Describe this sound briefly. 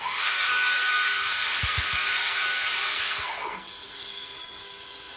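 Cocktail robot's stepper motor driving the glass carriage along its rail.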